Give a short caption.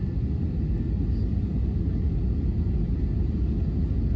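Steady low rumble of an Airbus A320's engines and airflow heard from inside the cabin in flight.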